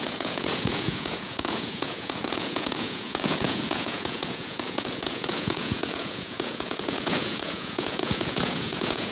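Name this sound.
fireworks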